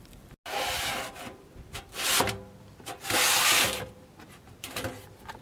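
Metal loaf pan scraping across the floor of a wood-fired oven built from a steel barrel as it is pulled out, in several rasping pulls, the longest about three seconds in.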